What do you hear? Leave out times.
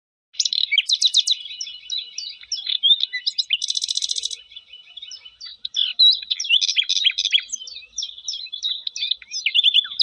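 Cockatiel chicks begging for food while being fed.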